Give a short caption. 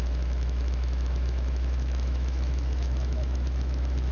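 A rally car's engine idling steadily while the car waits at a stage start, heard from inside the cabin as a loud, even low hum.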